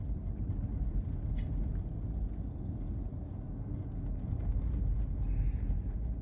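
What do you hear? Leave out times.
Steady low rumble of a car's engine and tyres heard from inside the cabin while driving, with a few light clicks.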